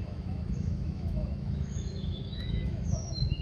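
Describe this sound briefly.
Forest ambience.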